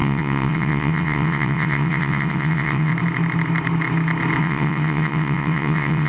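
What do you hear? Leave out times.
Gaui 500X quadcopter's electric motors and propellers running in flight, a steady buzzing hum of a few pitches with rushing noise, heard from the camera mounted on the frame.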